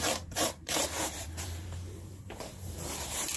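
Small clear plastic safety puncture tool sawing back and forth through the tape and cardboard of a shipping box: a few quick rasping strokes, two or three a second, then one longer scrape, with a sharp click a little before the end.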